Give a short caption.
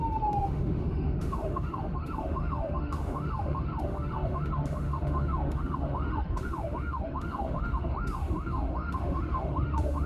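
Fire truck siren heard from inside the cab.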